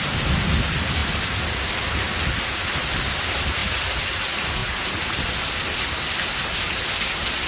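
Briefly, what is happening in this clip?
Heavy rain pouring down.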